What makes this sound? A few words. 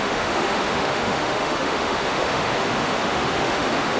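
river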